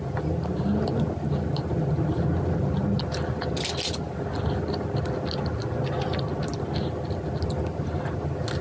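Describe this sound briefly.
A person eating, with chewing and scattered small crunches and clicks.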